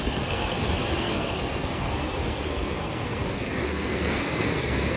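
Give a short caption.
Sea waves washing and foaming over shoreline rocks, with wind buffeting the microphone.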